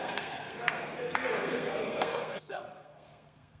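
Men laughing, with four sharp smacks in the first couple of seconds.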